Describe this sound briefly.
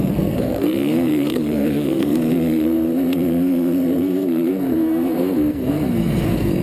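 Motocross bike engine heard on board from the rider's camera, revving hard and easing off again and again as the rider works the throttle and gears around the track.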